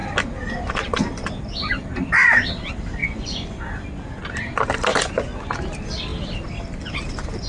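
House crows feeding at a plastic tub: scattered sharp pecking taps and wing flaps, loudest in a cluster about four and a half seconds in, with one short caw about two seconds in. Faint chirps of small birds underneath.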